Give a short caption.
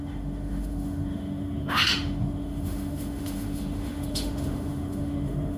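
A pet parrot giving short, harsh squawks.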